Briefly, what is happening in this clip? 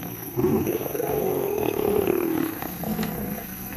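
Lions snarling and roaring at each other in a fight.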